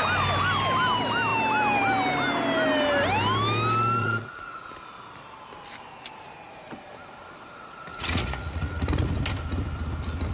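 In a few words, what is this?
siren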